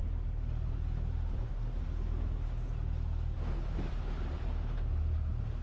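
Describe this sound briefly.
Boat engine running with a steady low drone, with water rushing and splashing along the hull and wind buffeting the microphone.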